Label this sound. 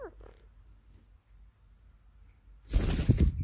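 parakeet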